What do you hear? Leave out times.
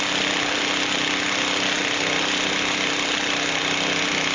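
20-volt cordless impact wrench hammering steadily and loudly without a break, turning the forcing screw of a bearing press to push the old front wheel bearing out of the steering knuckle.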